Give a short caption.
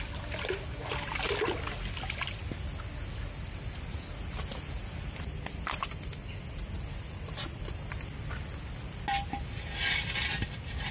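Hands sloshing and splashing in river water, as when washing something at the bank, in irregular bursts. It is followed later by a couple of sharp single clicks.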